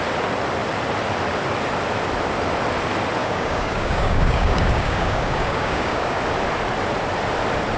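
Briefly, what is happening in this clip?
Steady wind hiss.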